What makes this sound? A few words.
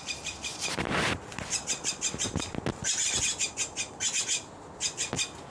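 jay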